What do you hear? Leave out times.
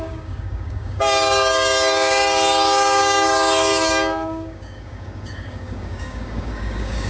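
Locomotive air horn blowing the grade-crossing signal: two long blasts, a short one and a final long one, over the low rumble of the train. After the horn stops, the train's wheels rumble and click over the rail joints as it rolls by.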